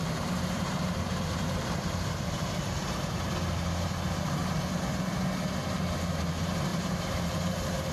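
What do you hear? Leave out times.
Kubota DC-105X crawler combine harvester's engine running steadily under working load in a low, even hum that swells slightly now and then.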